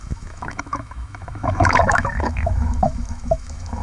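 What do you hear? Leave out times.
Underwater sound heard through a camera housing during a spearfishing ascent.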